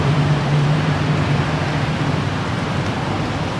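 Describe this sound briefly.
Heavy rain falling on a wet road: a steady, even hiss.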